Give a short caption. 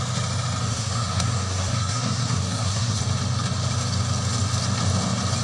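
CLAAS Crop Tiger 30 tracked combine harvester running under load as it cuts a ripe rice crop: a steady drone of engine and threshing machinery that grows slightly louder as the machine comes closer.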